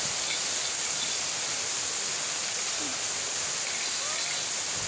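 Steady, even rushing hiss, with a few faint baby sounds in the middle and some low rumble near the end.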